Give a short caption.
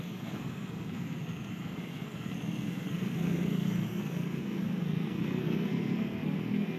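Red airport fire-and-rescue pickup truck driving past close by.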